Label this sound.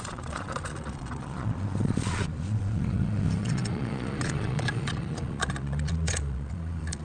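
toy garbage truck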